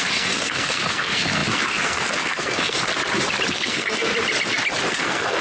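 Footsteps splashing and sloshing through shallow river water, with a faint run of high chirps about halfway through.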